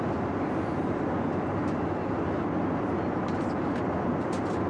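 Steady roar of an airliner cabin in flight: engine and airflow noise, even and unbroken, with a few faint light clicks.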